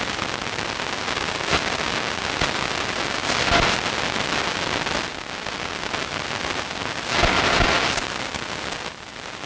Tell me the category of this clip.
Sound effects > Objects / House appliances